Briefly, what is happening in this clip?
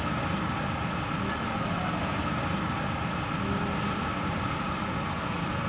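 Steady low mechanical rumble with a few faint steady whining tones over it, typical of a ship's machinery and ventilation heard at an open hatch in the hull.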